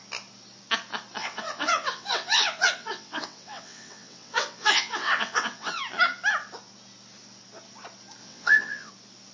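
Yellow-crowned Amazon parrot making two bursts of rapid chirps, whistles and squawks, each a couple of seconds long, then a single rising-and-falling whistle near the end.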